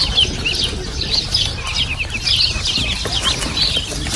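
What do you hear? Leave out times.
A flock of ducklings peeping continuously in quick, high chirps, with a couple of sharp knocks.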